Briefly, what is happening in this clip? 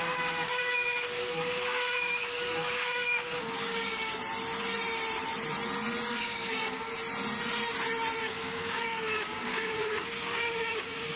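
Flex-shaft rotary engraver with a tungsten bit running and cutting a dotted texture into an acacia-wood axe handle.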